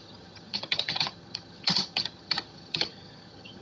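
Typing on a computer keyboard: a quick run of keystrokes about a second in, then a few single key presses, the loudest about two seconds in.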